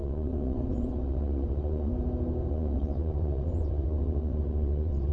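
Steady drone of a small twin-turboprop airliner's engines and propellers heard inside the cockpit, with a low pulsing beat under a few steady hums.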